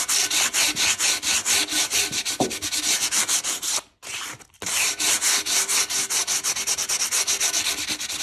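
240-grit sandpaper rubbed by hand over dry textured chalk paint in quick back-and-forth strokes, about five a second, with a short break about halfway through. This is a light sanding that knocks the peaks off the texture, the paint coming off like chalk dust.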